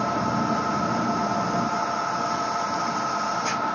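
Drill press running with a single-flute countersink cutting into a drilled hole in a metal block: a steady whine of several held tones over a hiss. It cuts off suddenly at the end.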